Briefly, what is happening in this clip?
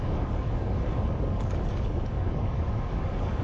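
Steady rush of wind on the microphone of a moving bicycle.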